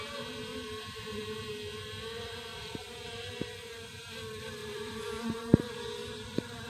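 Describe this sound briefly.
Honeybees buzzing at the hive: a steady hum that holds its pitch throughout, with a few brief sharp clicks scattered through it.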